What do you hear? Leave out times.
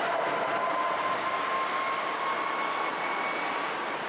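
An older high-floor Gothenburg tram passing close, its wheels rumbling and clattering on the rails.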